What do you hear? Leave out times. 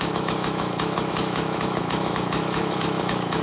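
Mall 7 two-man chainsaw's two-stroke power head running on its first start after decades.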